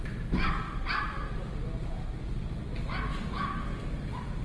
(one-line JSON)
{"title": "Hualien Station, Taiwan - The station hall at night", "date": "2014-02-24 18:40:00", "description": "The station hall at night\nPlease turn up the volume\nBinaural recordings, Zoom H4n+ Soundman OKM II", "latitude": "23.99", "longitude": "121.60", "timezone": "Asia/Taipei"}